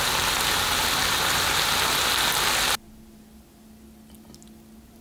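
Sliced pork and onions sizzling in a frying pan, an even crackling hiss that cuts off abruptly about two and a half seconds in. After it, a quiet background with a few faint clicks.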